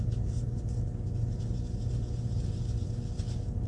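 Paper blending stump rubbed in faint, irregular scratchy strokes over aluminium HVAC duct tape, burnishing the foil down around raised letters so they stand out, over a steady low hum.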